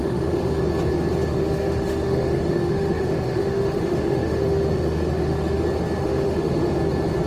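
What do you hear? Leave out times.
Jet engines and cabin of an Airbus A321 airliner climbing out after take-off, heard from a window seat beside the engine: a steady drone with a low rumble, a held mid-pitched hum and fainter high whines.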